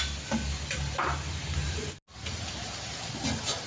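A few faint, irregular metallic clicks and clinks of hand tools at the engine, with a sudden drop-out to silence just past two seconds in.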